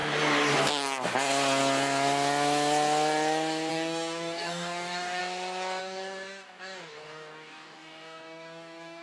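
Opel Astra rally car's engine at full throttle, pitch climbing steadily as it pulls away. There is a brief lift just over a second in and a quick upshift about seven seconds in, after which the sound fades as the car goes away.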